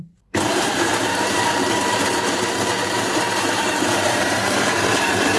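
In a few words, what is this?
coffee grinder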